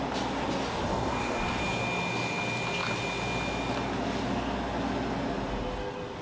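Steady mechanical hum and noise, with a thin high whine for about two seconds and a light click about two and a half seconds in.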